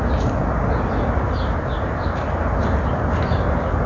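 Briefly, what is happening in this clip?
Small birds chirping in many short high notes over a steady low rumble and hiss.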